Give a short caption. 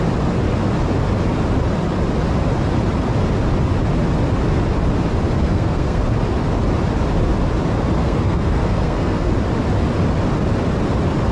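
River water pouring over a low dam and churning through whitewater below it: a steady, unbroken rushing.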